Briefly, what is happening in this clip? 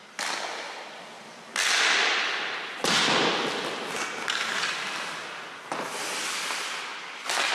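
Hockey sticks and pucks striking during a goalie drill: about six sharp cracks, each ringing out in the long echo of an ice arena.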